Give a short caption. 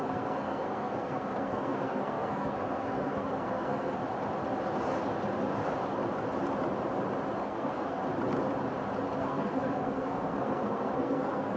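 A car driving at steady speed, heard from inside the cabin: engine hum with a few steady tones over an even rush of tyre and road noise.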